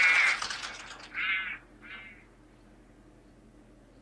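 A crow cawing three times in the anime's soundtrack, each caw shorter and fainter than the last, dying away by about halfway through.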